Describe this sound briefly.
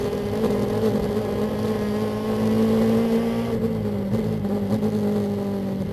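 Lexus IS-R race car's engine heard from inside the cockpit, its pitch rising and falling through the lap. Several times the pitch drops suddenly at a gear change, in between it climbs and sags as the car brakes and accelerates.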